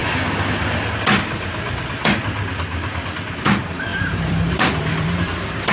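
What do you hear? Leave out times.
A broad curved butcher's cleaver chopping boneless meat on a wooden block.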